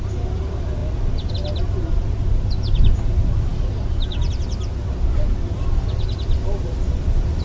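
Summer beach parking lot ambience: a low steady rumble with short, high chirping trills repeating about six times, one every second or two.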